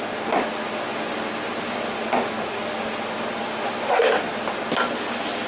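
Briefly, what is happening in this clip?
Hand-mixing a kielbasa and panko breadcrumb mixture in a ceramic bowl: about six scattered knocks and clinks against the bowl.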